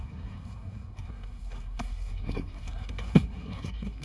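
Small clicks and taps of plastic parts being handled as a BMW E90's fuel pump and filter module and its fuel line connectors are worked on by hand. One sharp click about three seconds in is the loudest, over a steady low rumble.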